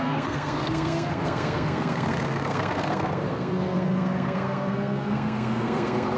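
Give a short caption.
A pack of IMSA race cars, prototypes and GT cars, running together past the spectator fence. Several engines sound at once, their pitches climbing again and again as the cars accelerate through the gears.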